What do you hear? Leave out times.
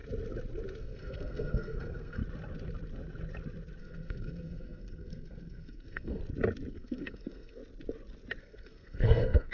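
Water sloshing and gurgling close to the microphone.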